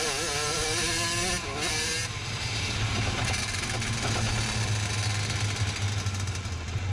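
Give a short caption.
Racing kart engine heard onboard at speed, its pitch climbing again and again as it accelerates out of corners and dropping back when the driver lifts.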